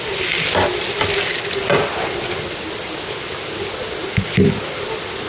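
Steady hiss broken by a few sharp clicks and knocks: one about half a second in, another a second later, and a quick double knock near the end, the loudest of them.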